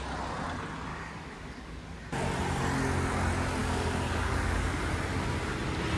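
Road traffic with vehicle engines running: a low, steady rumble that jumps abruptly louder about two seconds in.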